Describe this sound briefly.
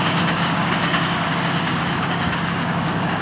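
Lxd2 narrow-gauge diesel locomotive's engine running with a steady, even drone as it hauls a freight train of open wagons.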